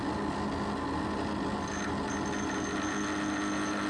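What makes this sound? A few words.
drill press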